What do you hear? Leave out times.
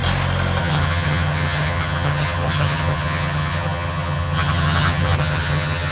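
Small crawler bulldozer's diesel engine running steadily as it pushes dirt fill.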